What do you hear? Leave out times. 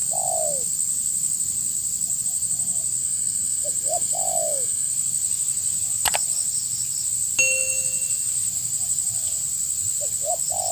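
Spotted doves cooing.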